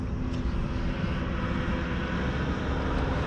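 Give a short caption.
Road traffic passing on a highway.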